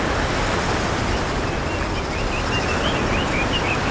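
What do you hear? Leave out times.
Ocean surf washing in steadily.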